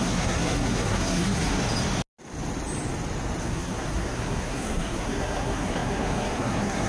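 Steady city street noise with distant traffic, broken by a brief total dropout a little over two seconds in.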